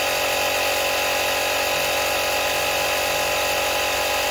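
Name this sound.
air compressor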